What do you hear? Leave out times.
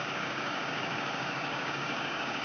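XY-OQ-7000A automatic napkin tissue folding machine running: a steady, fast mechanical clatter of its rollers and folding parts.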